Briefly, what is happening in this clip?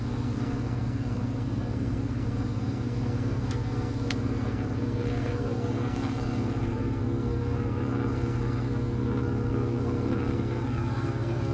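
Light aircraft's piston engine running steadily on the ground at an even speed.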